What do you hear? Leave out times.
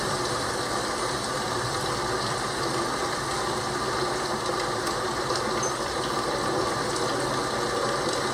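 Steady rain ambience: an even, unbroken hiss of falling rain, with no thunderclap.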